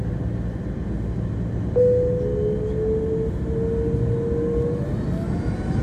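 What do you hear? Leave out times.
Jet airliner heard from inside the cabin: a steady low engine and cabin rumble while it taxis.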